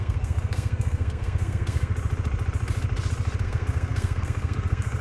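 KTM 390 Adventure's single-cylinder engine running at low revs, a fast, even low beat, as the bike crawls over fresh snow. Scattered sharp clicks come through on top.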